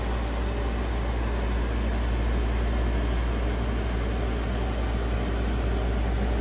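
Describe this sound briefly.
Steady low hum with an even hiss over it, unchanging throughout: the background drone of a running appliance or motor in the room.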